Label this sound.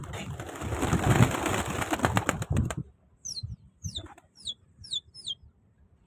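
pigeon wings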